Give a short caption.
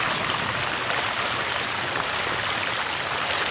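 Floodwater sloshing and rushing steadily as something moves through it, with a few short thumps or splashes.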